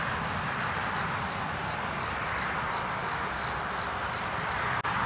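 Steady outdoor background noise: an even hiss over a low rumble, with no distinct events, briefly broken about four and a half seconds in.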